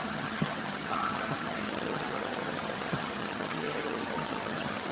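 Steady hiss of rain and running water, with a soft knock about half a second in and another about three seconds in.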